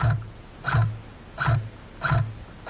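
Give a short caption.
Airsoft electric rifle firing: a quick string of about five shots.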